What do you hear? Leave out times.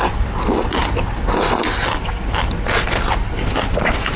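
Close-miked eating: noodles slurped from a bowl of soup, with wet chewing in between.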